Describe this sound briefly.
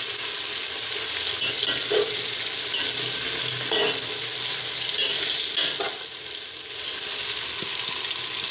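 Sliced onions and ginger-garlic paste sizzling in hot oil in a metal pot.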